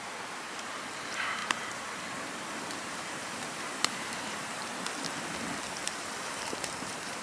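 Small campfire crackling with scattered sharp pops, the loudest about three and a half seconds in, over a steady hiss of falling wet snow.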